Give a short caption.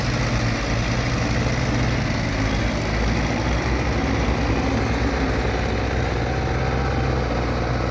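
Belarus tractor's diesel engine running steadily under heavy load as it pulls a trolley piled high with sugarcane.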